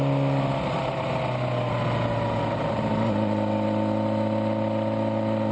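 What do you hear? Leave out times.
Suzuki GSX-R sport bike's inline-four engine pulling in third gear. Its note rises and falls as the throttle opens and closes through the bends.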